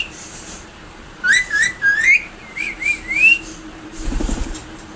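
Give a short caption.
Indian ringneck parakeet whistling and chirping: many short, rising whistled notes in quick runs, with brief pauses between runs.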